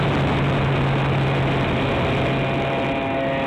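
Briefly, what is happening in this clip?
Radio-controlled powered glider's motor and propeller running with a steady low hum, under heavy rushing wind noise on the onboard microphone.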